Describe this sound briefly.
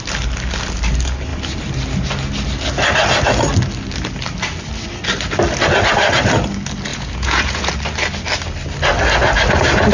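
Chef's knife sawing through rolls of kimbap (rice wrapped in dried seaweed) onto a wooden cutting board, in about three bursts of back-and-forth strokes, the last the loudest.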